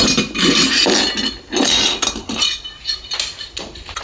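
A glass measuring cup clinking against the neck of a glass hummingbird-feeder bottle while sugar water is poured in. There are several clinks in the first two and a half seconds, then only faint ticks.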